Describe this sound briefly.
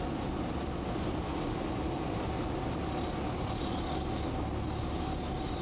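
Cabin noise of a Cessna 172 on final approach: the piston engine and propeller give a steady, loud drone.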